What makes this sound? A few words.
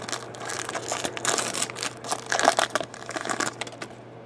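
foil wrapper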